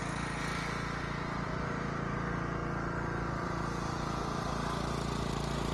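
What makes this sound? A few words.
lawn mower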